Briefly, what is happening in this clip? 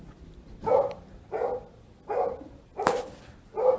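Bernese Mountain Dog puppy barking.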